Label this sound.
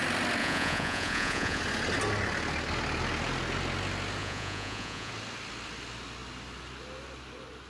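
car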